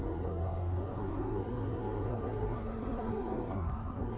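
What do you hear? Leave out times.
Motorcycle engine accelerating through the gears.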